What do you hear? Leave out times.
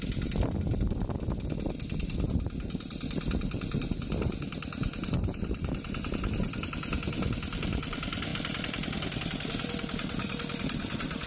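Two-wheel walk-behind tractor's single-cylinder diesel engine running under load with a steady rapid chugging beat as the tractor is driven through wet paddy mud.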